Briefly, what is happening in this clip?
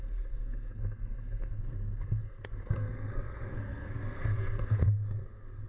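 Yamaha DT175 two-stroke single-cylinder engine running under way, its revs rising and falling.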